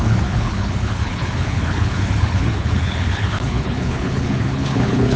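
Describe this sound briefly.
Street traffic noise: a steady rumble of car engines in slow-moving city traffic.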